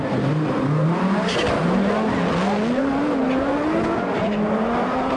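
Audi Quattro Group B rally car's turbocharged five-cylinder engine accelerating hard through the gears, its pitch climbing and dropping back at each shift, quick shifts at first and then longer pulls.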